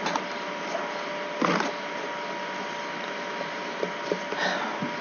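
Steady background hiss of the recording with a faint constant whine, broken by a few short soft clicks or knocks.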